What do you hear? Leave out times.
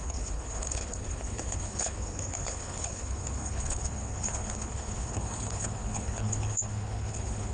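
Light, irregular clicks and rustling from a slingshot fishing rig's reel and line as the line is wound back in.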